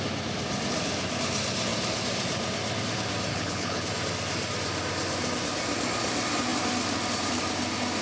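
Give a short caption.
Norfolk Southern diesel locomotives hauling a slow, loaded coal train past, the engines running with a steady low drone over the noise of wheels on the rails.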